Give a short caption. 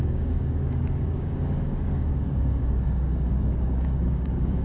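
Steady low rumble of a car's engine and tyre noise while driving at a steady speed, heard from inside the cabin.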